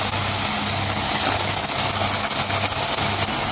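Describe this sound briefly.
Breadcrumb-coated potato croquettes deep-frying in hot oil: a steady, even sizzle of bubbling oil.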